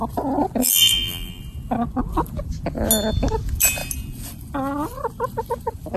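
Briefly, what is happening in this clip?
Hens pecking the metal bars of a toy xylophone, each peck ringing a short bright note.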